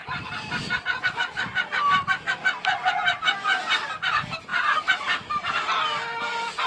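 A flock of chickens clucking, many short calls overlapping without a break.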